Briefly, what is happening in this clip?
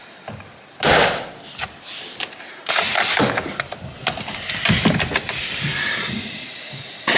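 Impact wrench hammering on the steering-wheel centre bolt, a T50 Torx, of a 2022 Camaro ZL1, working the tight bolt loose. It comes in a couple of short bursts first.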